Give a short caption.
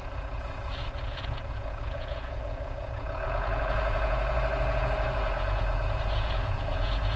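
A light aircraft's engine drones steadily under loud wind rush.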